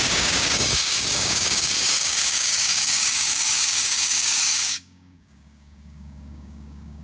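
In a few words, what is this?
air compressor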